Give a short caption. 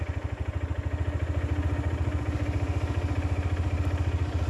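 Motorcycle engine running steadily while riding along, a continuous low drone with some wavering higher tones over it.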